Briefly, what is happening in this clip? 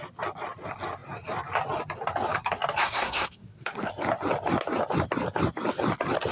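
A hand tool scraping over a hard surface.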